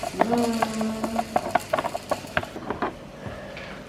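Plastic measuring cup knocking and scraping against a plastic tub while scooping thick spaghetti sauce: a quick run of irregular clicks and knocks that stops about three seconds in. A short held hum from a voice sounds early on, about half a second in.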